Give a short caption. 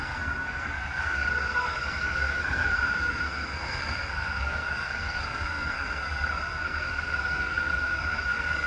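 Wind rushing over the camera's microphone during a descent under an open parachute: a steady low buffeting rumble with a thin high whistle that wavers slightly in pitch.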